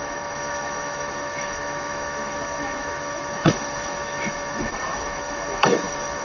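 Two sharp mouse clicks, about three and a half and five and a half seconds in, over a steady electrical hum.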